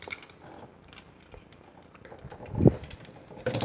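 Light, scattered clicks of Lego and Bionicle plastic parts being handled as the figure is set up on its clear stand, with a duller, louder knock about three seconds in.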